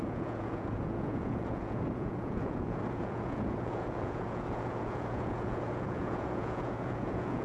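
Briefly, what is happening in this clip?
Kawasaki Bajaj CT100's small four-stroke single-cylinder engine running at a steady cruising speed, under continuous wind and road noise.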